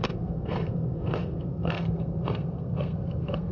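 Steady low engine hum inside a car cabin, with a run of soft crunching noises about three a second over it.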